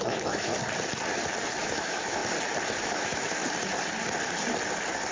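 Studio audience applauding, a dense steady clapping at an even level.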